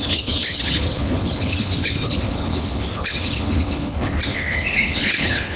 Thuin, Belgique - Birds in the forest
Anxious Great Spotted Woodpecker, lot of juvenile Great Tit, juvenile Eurasian Blue Tit, Robin, blackbird. 10:50 mn, it's a small fight.
Thuin, Belgium, 3 June 2018, ~10:00